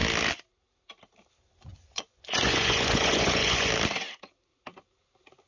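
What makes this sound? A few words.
impact driver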